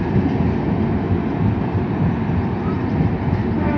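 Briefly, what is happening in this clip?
An empty rake of Indian Railways LHB passenger coaches rolling steadily past, the wheels rumbling on the rails.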